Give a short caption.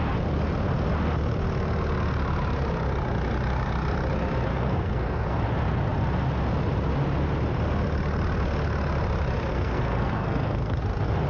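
Go-kart's small petrol engine running at speed, heard from the driver's seat, its note rising and falling with the throttle through the corners.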